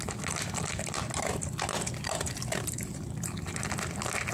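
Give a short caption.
A dog crunching dry kibble from a stainless steel bowl: clusters of sharp crunches and clicks as it bites and chews, broken by short pauses.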